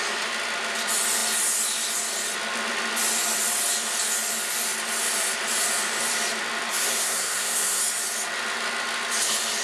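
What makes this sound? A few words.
belt sander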